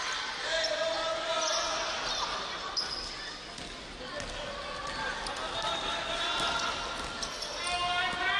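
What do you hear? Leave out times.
A basketball being dribbled and bounced on a wooden gym floor during play, with players and coaches shouting over it.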